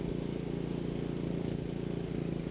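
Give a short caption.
Ariens Sno-Thro snow blower's 5-horsepower Tecumseh Snow King single-cylinder engine running steadily under load as it throws packed snow.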